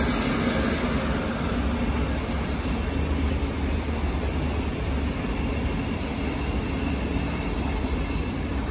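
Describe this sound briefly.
An ÖBB Railjet passenger train runs past on a far track, a steady rumble of wheels on rail.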